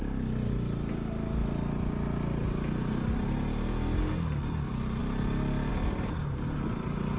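A motor vehicle engine running close by, its pitch rising and falling as it is revved.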